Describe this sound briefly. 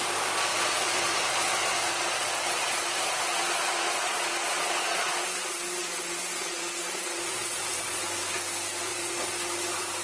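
A screw and washer assembly machine running steadily with a continuous mechanical whir and hiss. A low hum comes and goes several times underneath.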